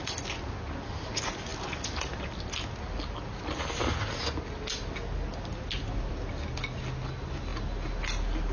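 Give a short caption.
Someone eating sweet potato glass noodles and braised cucumber: slurping the noodles in, chewing and wet mouth smacks, with many short sharp clicks scattered throughout.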